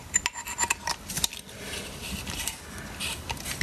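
Metallic clicks and scraping as pliers grip and work a cut-out soldered copper elbow joint, with rustle from the hands handling it.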